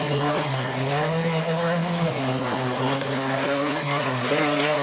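Pickup truck engine revving hard, its pitch rising and falling as the truck is driven over dirt jumps.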